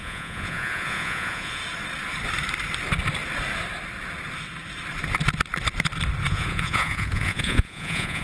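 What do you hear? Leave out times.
Wind buffeting a skydiver's camera microphone in a steady, uneven rush that swells and fades.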